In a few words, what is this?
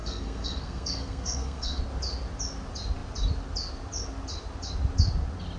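bird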